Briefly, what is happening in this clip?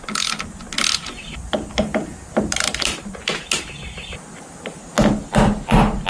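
Hand ratchet clicking in short runs while backing out screws on a Cummins VGT turbo actuator housing.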